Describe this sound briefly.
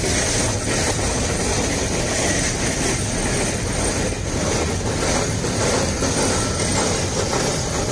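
Damaged freight wagons, hopper and gondola cars, rolling past close by with a very loud, continuous rattling and banging of many knocks over the steady rumble of wheels on rail; the heavy noise is the sign of the wagons' damage.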